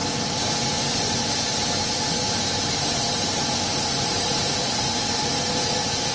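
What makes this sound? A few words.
hiss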